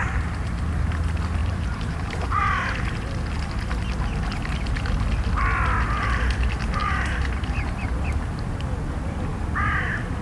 Rue de la Fontaine Saint-Clair, Plesse, France - Juveline swans lapping
Juveline swans lapping water in the canal. Crow calls. Distant traffic and walkers voices.
Des cygnes juvéniles lapent la surface de l’eau. Cris de corbeaux. Bruit de trafic lointain et voix de promeneurs